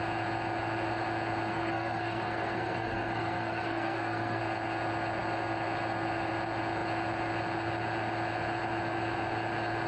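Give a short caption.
Electric motor and pusher propeller of an X-UAV Talon FPV plane heard from the onboard camera in flight, a loud, steady whine at constant throttle over a haze of air rush.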